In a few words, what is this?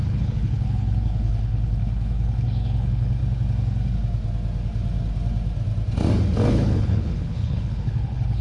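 motorcycle engine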